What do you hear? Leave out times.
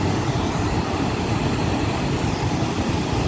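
Steady rush of water pouring over river waterfalls and rapids.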